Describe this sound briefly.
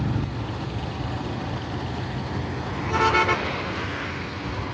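Heavy truck's diesel engine running close by, with road traffic.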